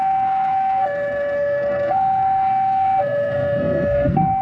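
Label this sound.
level crossing alarm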